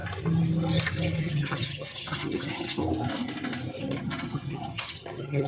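Rinse water being poured off rice from a container into a steel sink, a thin stream splashing faintly on the steel.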